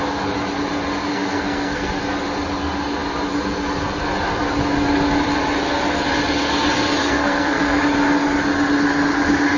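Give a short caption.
Ribbon blender's electric motor and drive running, a steady machine hum with one strong steady tone.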